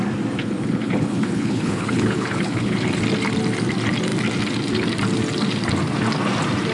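Battered chicken pieces deep-frying in a large pan of hot oil: a steady, dense sizzle and crackle of bubbling oil, getting a little louder about one and a half seconds in.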